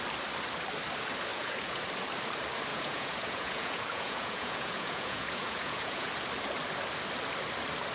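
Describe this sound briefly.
Shallow stream flowing steadily over rocks and spilling down a small rocky cascade into a pool.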